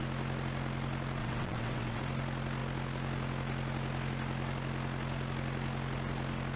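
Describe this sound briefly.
Coaxial rotor with double-swept blades spinning.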